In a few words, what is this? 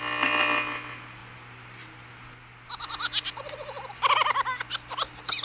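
voice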